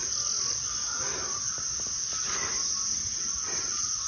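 Steady, high-pitched drone of insects in the forest.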